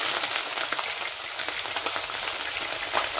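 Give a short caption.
Sliced onions hitting hot oil in a nonstick pot.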